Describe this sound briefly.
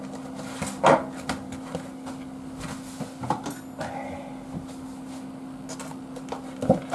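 Kitchen knife cutting Japanese long onions (negi) into chunks on a cutting board.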